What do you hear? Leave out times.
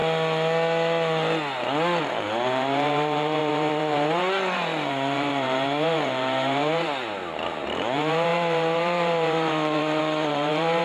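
Poulan Pro two-stroke chainsaw in a homemade chainsaw mill, running at high revs while ripping lengthwise through a big log.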